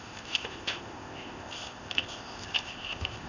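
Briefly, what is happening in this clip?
Handling noise from a handheld camera: scattered faint clicks and taps.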